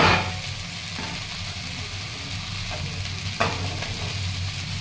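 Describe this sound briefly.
Metal spatula stirring and scraping fried rice in a metal kadhai over a steady low sizzle.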